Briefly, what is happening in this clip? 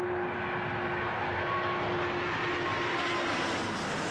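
Four-engine Airbus A340-600 airliner's Rolls-Royce Trent 500 engines passing low overhead on final approach.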